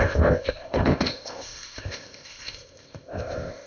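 Small chihuahua-type dog vocalizing in a few short, loud bursts in the first second and a half, with one more about three and a half seconds in: begging for food.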